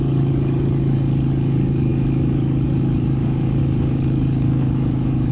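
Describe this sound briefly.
Motorcycle engine running at a steady highway cruise, a constant droning hum that holds its pitch with no revving. Wind rushes over the handlebar-mounted microphone underneath.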